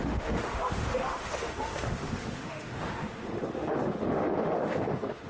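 Wind buffeting the microphone, with small waves lapping at the shore and people talking. The noise thickens for a second or so about three and a half seconds in.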